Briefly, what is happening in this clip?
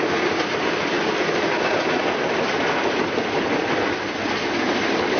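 Pezzolato PTH 1400/1000 drum wood chipper, driven by a 700 hp Volvo Penta engine, chipping logs under load. It makes a steady, dense rattling clatter of wood being cut, with chips blowing out of the discharge spout.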